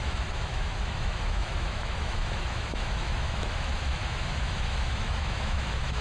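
Steady rain falling, a continuous hiss with a low rumble underneath.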